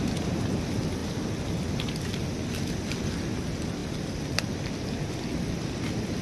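Steady low rumble of ocean surf, with scattered faint crackles from eggs frying in a pan on a gas-canister camp stove.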